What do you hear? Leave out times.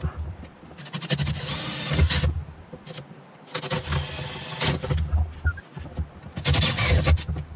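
Hand work on a car's gear shifter mount in the transmission tunnel.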